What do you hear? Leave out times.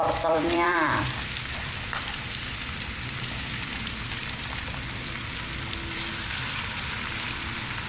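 Julienned carrots, onion and spice paste sizzling in hot oil in a frying pan as they are stirred with a wooden spatula. There is a steady hiss, with a few light taps of the spatula on the pan.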